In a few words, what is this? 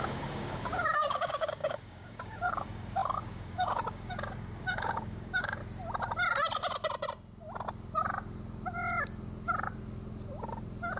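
turkey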